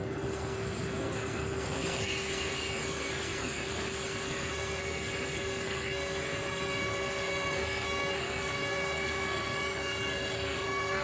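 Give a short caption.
Circular sawmill running through poplar logs: the big saw blade spins with a steady hum and whine.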